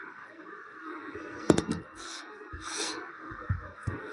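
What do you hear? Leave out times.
A thin knife blade slicing through a ball of kinetic sand.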